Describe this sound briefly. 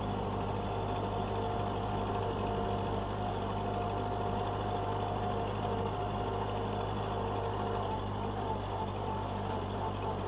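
Old Ford tractor engine running steadily while the tractor drives along a dirt road, heard close up from the driver's seat.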